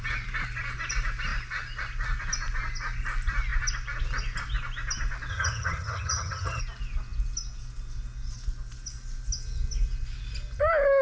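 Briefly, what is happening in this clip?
Farmyard and wild birds calling.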